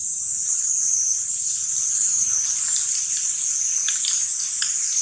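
A faint, steady high-pitched insect drone of a tropical forest, with a few faint soft ticks in the second half.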